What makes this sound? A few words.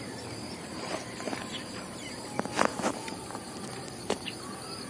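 insects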